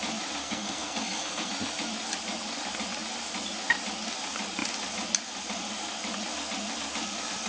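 Small fischertechnik electric motor running steadily as it turns the robot arm, with a couple of faint clicks about four and five seconds in.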